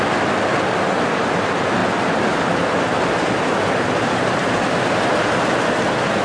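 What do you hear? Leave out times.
Steady rain pouring down outside an open doorway, a dense, even hiss.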